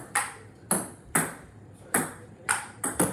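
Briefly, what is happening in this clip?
Table tennis rally: the ping-pong ball clicking off paddles and bouncing on the table.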